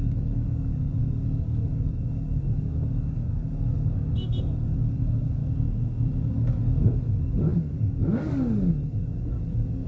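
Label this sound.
motorcycle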